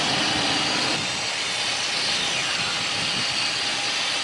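Steady rushing noise in the cockpit of a Cessna Citation XLS climbing out just after takeoff: its twin turbofans at takeoff power plus airflow over the cockpit. A faint tone falls in pitch about two seconds in.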